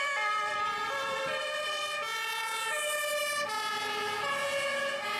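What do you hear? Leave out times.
German two-tone fire engine sirens sounding as the vehicles respond, each switching back and forth between a high and a low note, with more than one siren overlapping.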